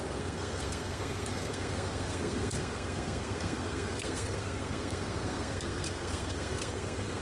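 Steady background hiss, with a few faint small clicks and taps as small smartphone parts are picked up and handled on a workbench, the clearest about three and four seconds in.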